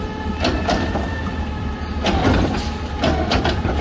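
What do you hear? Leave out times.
Automated side-loader garbage truck working curbside carts. Its diesel engine runs steadily under a hydraulic whine that rises and falls in pitch as the arm lifts and lowers, with sharp bangs as carts are dumped and air-brake hisses.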